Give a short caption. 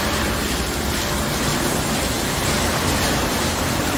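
Automatic car wash tunnel machinery running: a steady, loud rush of noise over a low motor hum.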